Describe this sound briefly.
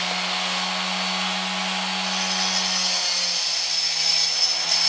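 Dremel-type rotary tool with a diamond cutting disc cutting Welsh slate under a trickle of water: a steady motor whine over the high gritty hiss of the cut, the whine shifting in pitch a few times as the disc works.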